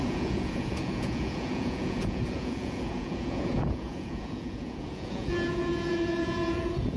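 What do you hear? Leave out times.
Passenger train running along the track, heard from a coach as a steady rumble with clickety-clack.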